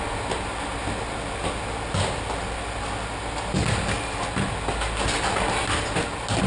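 A football being kicked: three short thuds spread a second or more apart, over a steady low background hum.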